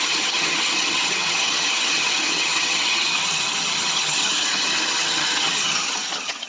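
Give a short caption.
Ninja blender motor running at full speed, its power head held down by hand, blending a liquid smoothie mix.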